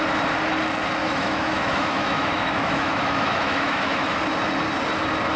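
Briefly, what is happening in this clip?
Airbus A350's Rolls-Royce Trent XWB jet engines at taxi power: a steady rushing noise with a whine held on a few pitches.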